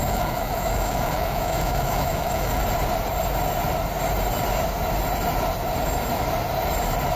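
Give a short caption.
High-speed shinkansen trains passing at speed with a steady rushing rumble and a pitched whine. First comes a Series E7.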